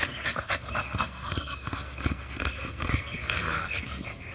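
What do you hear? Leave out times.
An American Bully dog panting with quick, rhythmic breaths.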